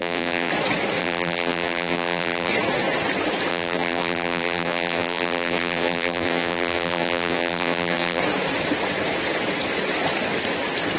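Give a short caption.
Steady rushing of flowing water, an unbroken stream-like wash with no rhythm or distinct splashes.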